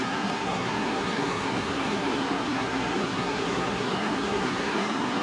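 IMUSA Easy Fry air fryer running mid-cook: a steady fan whir with a faint constant hum.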